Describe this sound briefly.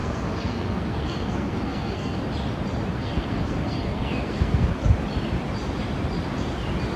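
Woodland birds chirping, with short high descending notes repeating over and over against a steady outdoor hiss.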